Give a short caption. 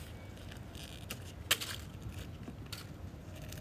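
Dry, dead succulent leaves being pulled and rubbed off by hand, making irregular crackling and rustling with sharp little clicks.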